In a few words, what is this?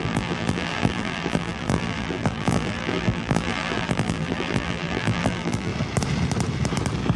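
fireworks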